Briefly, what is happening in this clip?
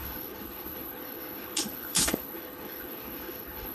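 Inverter arc welder's electrode touched to a steel block, striking brief arcs: four short, sharp crackling bursts.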